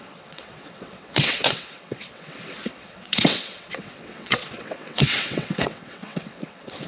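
Dry dead ash branches being snapped for firewood: a run of sharp cracks, the loudest about a second and a half, three and four and a half seconds in, with smaller snaps between.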